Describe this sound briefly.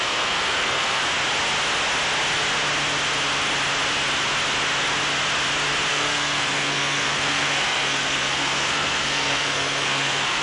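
Motor and propeller of a T-28 RC model plane, heard from a camera on the airframe under a loud rush of wind over the microphone. The propeller hum shifts pitch in steps several times as the throttle changes.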